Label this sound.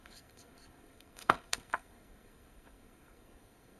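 paper page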